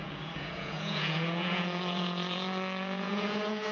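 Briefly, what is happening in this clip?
Rally car engine revving hard as the car is driven through corners.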